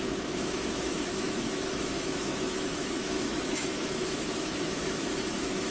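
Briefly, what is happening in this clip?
Steady hiss and hum from the stove as fish heads and long beans cook in a wok.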